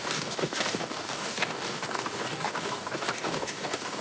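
Footsteps of several people crunching through dry fallen leaves and twigs on a dirt path: a dense, irregular patter of crackles.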